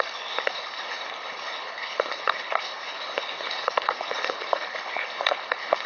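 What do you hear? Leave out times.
Rural outdoor ambience: a faint steady hiss with scattered sharp ticks, most of them in the first two thirds.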